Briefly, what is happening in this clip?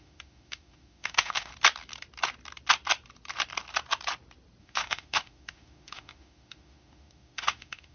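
A plastic 2x2 puzzle cube being turned quickly by hand during a solve.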